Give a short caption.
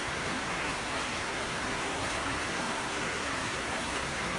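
Steady rain hissing throughout.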